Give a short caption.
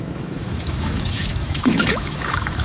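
Paddles dipping and splashing in floodwater as a small boat is paddled along.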